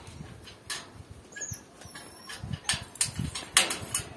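A metal rod knocking and clicking against a hanging lamb carcass: one sharp click at the start, then scattered lighter taps and a few dull knocks.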